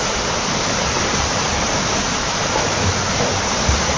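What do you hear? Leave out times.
Steady splashing and churning water from many swimmers doing freestyle laps in an indoor pool, with a few faint knocks.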